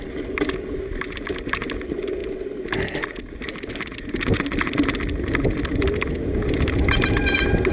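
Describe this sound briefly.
Mountain bike riding fast down a bumpy dirt trail: a steady rumble of wind buffeting the microphone, with the bike's chain and frame rattling and clattering over the bumps.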